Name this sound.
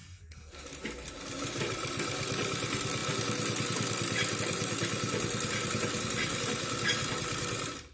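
sewing machine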